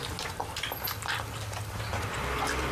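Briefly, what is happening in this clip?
Close-miked eating sounds: chewing, lip smacks and scattered sharp clicks as roasted chicken and rice are eaten by hand.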